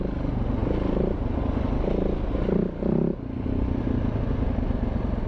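KTM 690 big-bore single-cylinder motorcycle engine running under changing throttle while riding, with a brief easing off about three seconds in.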